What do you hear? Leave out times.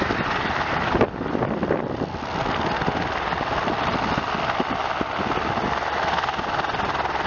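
Eurocopter AS350 B3 helicopter hovering close by: the rapid chop of its main rotor over the whine of its single Turbomeca Arriel turboshaft engine, loud and steady.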